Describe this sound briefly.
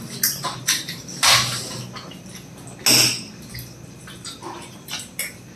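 Teaspoons scraping and clicking against plates while parotta soaked in kurma is eaten, mixed with wet eating sounds, in scattered short bursts.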